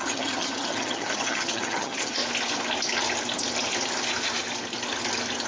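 Engine coolant steadily trickling out from behind a partly removed water pump on a BMW E46 straight-six into a catch bucket, with a small knock near the end.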